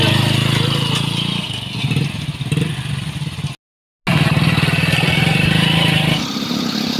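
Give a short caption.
Motorcycle engine running at road speed.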